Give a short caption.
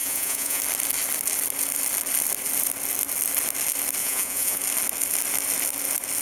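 Stick (SMAW) welding arc from a 1/8-inch 7018 electrode at 100 amps laying a cap-pass bead on carbon steel pipe: loud, steady crackling, with a steady low hum beneath it.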